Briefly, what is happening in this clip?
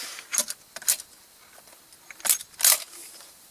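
A series of short, sharp metallic clicks and clacks, like handling of metal parts.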